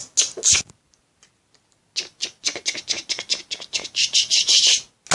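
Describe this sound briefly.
Nerf AccuStrike Sharpfire dart blaster being handled, loaded and fired: plastic clicks and clacks from pulling a dart from the stock's dart storage, loading and priming, and a few sharp loud snaps.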